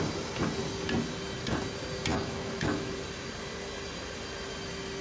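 Six sharp clicks about half a second apart as the adjustment handle of a circular blade sharpening machine is worked to move the grinding motor across toward the blade, over a faint steady hum; the clicks stop about three seconds in.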